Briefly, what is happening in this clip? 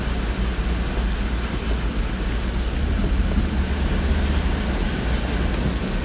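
Jeep Wrangler Unlimited driving along a road covered in shallow floodwater, heard from inside the cab as a steady low rumble of engine and tyres.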